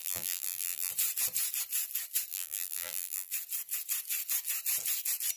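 Copper pipe end being scoured in a wire-bristle pipe-cleaning brush, a quick, even run of rasping strokes at about six or seven a second that stops near the end. The pipe is being cleaned to bright metal so the joint can be soldered.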